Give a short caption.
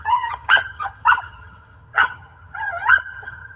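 Young Belgian Malinois puppy barking and yipping in quick excited bursts, in clusters with short pauses between them.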